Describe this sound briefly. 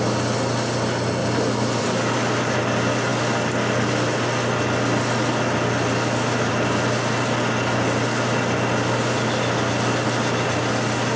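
Metal lathe spindle turning at 500 RPM while a parting tool cuts off 1¼-inch steel bar under power feed, with oil dripped onto the cut: a loud, steady machining noise over a constant motor hum.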